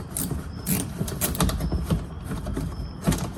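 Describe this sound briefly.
Ratchet wrench clicking in quick, irregular runs while backing out a 10 mm screw from the plastic under-engine cover.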